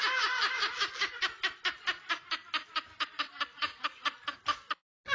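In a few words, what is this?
laughter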